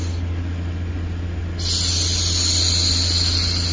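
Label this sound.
shushing voice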